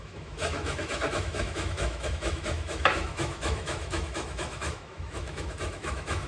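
Fresh ginger root grated on a metal box grater: rapid, even rasping strokes that start about half a second in, with a brief pause about four and a half seconds in.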